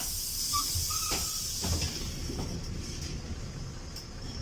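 Inside a LiAZ 5292 city bus moving slowly: a low engine rumble under a high hiss that is strong for the first two seconds and then fades, with a few short knocks.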